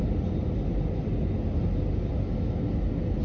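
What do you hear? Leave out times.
Steady cabin noise of an Airbus A320 in flight on final approach with the landing gear down: a deep, even rumble of airflow and engines with a faint steady hum over it.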